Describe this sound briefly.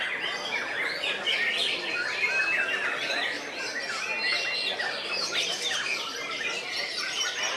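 Caged white-rumped shamas singing, a dense mix of overlapping whistles, trills and chattering phrases with no break.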